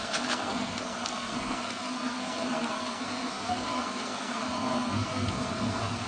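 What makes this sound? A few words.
water pump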